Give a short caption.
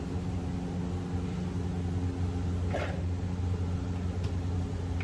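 Steady low mechanical hum under a faint frying hiss from a pan of eggplant and squash on a gas burner, with a few light clicks and taps as seasoning is shaken in and the vegetables are stirred with a wooden spatula.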